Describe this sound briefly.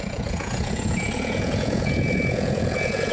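Wille compact wheel loader's diesel engine running close by, with high squeals from the machine over the engine sound.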